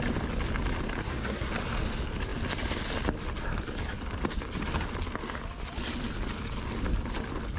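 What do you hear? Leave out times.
Mountain bike ridden fast down rough singletrack: wind buffeting the microphone, tyres rolling over dirt and rock, and frequent knocks and rattles from the bike as it hits bumps.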